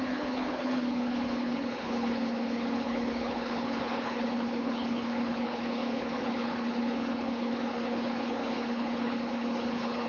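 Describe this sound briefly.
Engine of a grouting rig running steadily under load as it pumps cement slurry through a hose.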